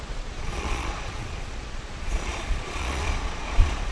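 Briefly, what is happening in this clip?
Motorbike engine running while riding over rough concrete and dirt tracks, with steady low rumble.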